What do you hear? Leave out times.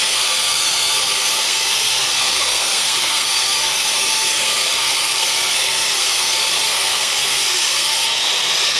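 Angle grinder with an 80-grit flap disc grinding the cutting edge back onto a steel lawn mower blade: the motor's steady whine under a loud, even hiss of abrasion.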